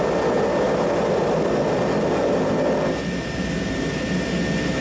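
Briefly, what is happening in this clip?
Propeller airliner's turboprop engines running steadily, heard from inside the cabin as the plane taxis after landing.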